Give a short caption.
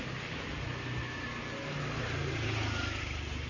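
Road traffic and city street noise.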